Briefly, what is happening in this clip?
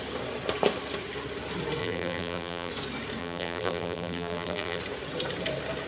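Raw rice grains sliding off a steel plate and pattering into a pot of hot masala as they are pushed in by hand, a steady hiss of falling grain.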